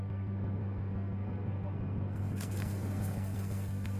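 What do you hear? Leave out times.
A steady low hum under faint background noise.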